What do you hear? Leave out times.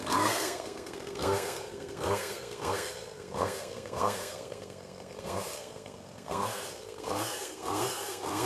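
Echo CS-2511T top-handle two-stroke chainsaw revved in a run of short throttle blips.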